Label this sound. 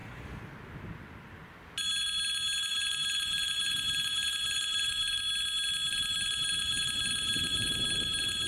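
level crossing bell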